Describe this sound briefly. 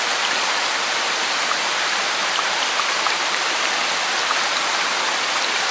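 Heavy rain falling steadily on a paved street.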